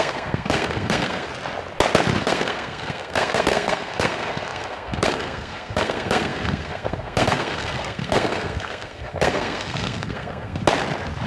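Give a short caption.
Aerial fireworks going off in a steady barrage.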